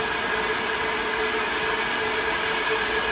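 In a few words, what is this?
flow bench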